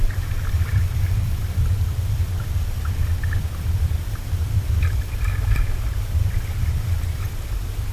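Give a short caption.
Kayak paddle strokes dipping and splashing in the water, with water lapping against the hull, over a steady low rumble.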